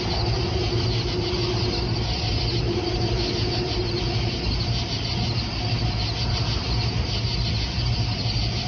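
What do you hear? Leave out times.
Night chorus of crickets and other insects, a faint, steady, high trilling, with a low hum underneath.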